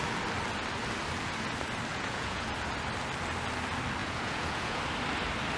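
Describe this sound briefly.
Steady hiss of rain and traffic tyres on a wet city street.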